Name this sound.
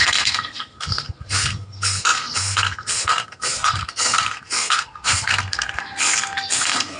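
spray can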